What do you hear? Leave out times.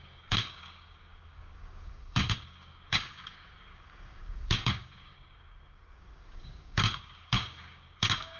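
Revolver shots fired at targets one after another.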